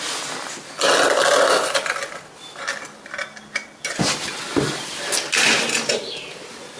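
Plastic construction sheeting rustling as it is handled and laid out on a concrete screed floor, with a few short knocks and clacks midway.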